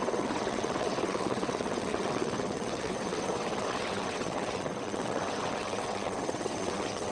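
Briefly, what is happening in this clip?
Helicopter hovering low overhead while it sets down a sling-loaded cargo box, its rotor running steadily.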